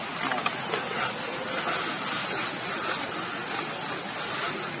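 Steady high-pitched insect drone over a constant hiss, with two sharp clicks in the first second.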